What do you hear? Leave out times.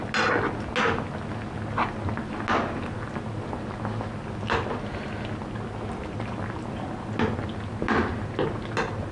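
A metal spoon stirring chicken pieces in a creamy sauce in a frying pan, clinking and knocking against the pan at irregular moments, some in quick clusters.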